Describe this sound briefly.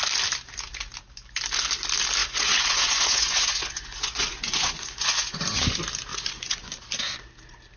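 Plastic packaging crinkling as the small plastic bags of diamond-painting drills are handled.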